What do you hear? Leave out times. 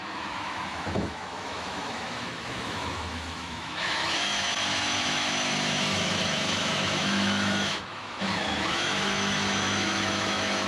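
Cordless DeWalt XR jigsaw, speed dial on 7, sawing through a waterproof flooring plank: a steady high motor whine with the blade's rapid chatter.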